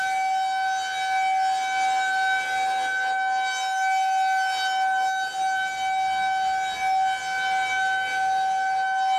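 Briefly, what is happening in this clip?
Federal Signal 2001-SRN electromechanical outdoor warning siren holding a steady single-tone alert signal during a routine test. Its horn is rotating, so the loud tone swells and dips slightly as it turns.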